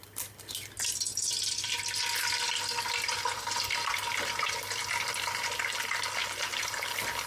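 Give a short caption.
Eggs sizzling and crackling in hot oil in a kadai.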